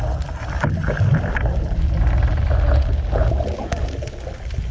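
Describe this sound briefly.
Underwater sound picked up through an action camera's waterproof housing.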